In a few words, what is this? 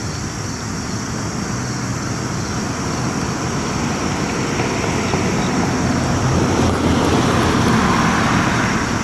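diesel locomotive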